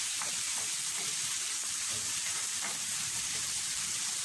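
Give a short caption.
Chopped tomatoes and onions sizzling in hot oil in a nonstick frying pan.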